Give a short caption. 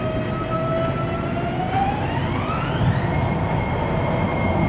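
Hitachi-built Miami Metrorail train accelerating away from a station stop.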